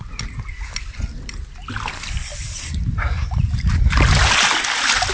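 Water splashing and dripping over rumbling handling noise as the landing net with a freshly netted carp is moved on the bank, growing louder over the last two seconds and ending in one sharp knock.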